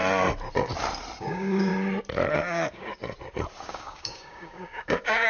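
Spotted hyena calling: several drawn-out calls with a wavering pitch, each under a second long, with a quieter stretch in the middle and another call near the end.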